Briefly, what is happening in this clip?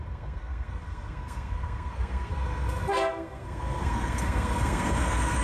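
A BNSF freight train approaches and passes close by, its rumble building as the locomotives near.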